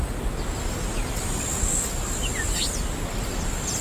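Steady outdoor field ambience: an even rushing noise, with a few short bird chirps that glide down or up in pitch, about midway and again near the end.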